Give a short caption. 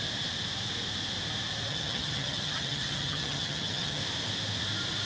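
Steady, high-pitched drone of insects singing without a break.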